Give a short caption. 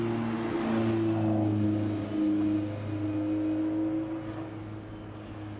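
Ferrari F12 Berlinetta V12 engines, several cars together, accelerating hard.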